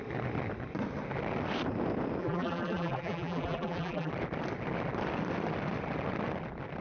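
Fireworks display going off: a series of sharp bangs, the loudest about half a second in, over a steady rush of wind noise on the microphone.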